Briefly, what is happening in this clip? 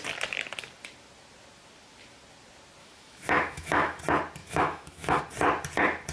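Kitchen knife chopping on a wooden cutting board.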